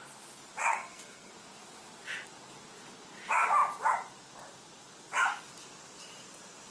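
A dog barking in short single barks, with a quick run of three about three and a half seconds in.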